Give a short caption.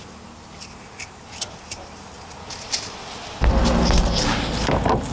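Cordless drill with a T50 Torx bit, driving the rear seat-belt anchor bolt back in.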